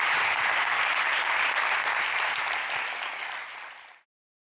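Audience applauding, a dense patter of many hands clapping that eases off slightly and then cuts off suddenly about four seconds in.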